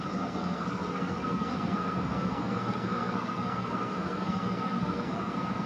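Steady mechanical hum and hiss with a faint, even high whine running under it, unchanging throughout.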